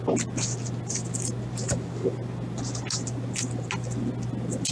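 Baseball trading cards being handled: a stack of cards shuffled through in the hands and set down in piles on the table, giving faint, irregular clicks and swishes of card edges.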